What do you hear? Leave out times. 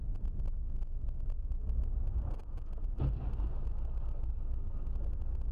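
Dashcam recording from inside a moving car.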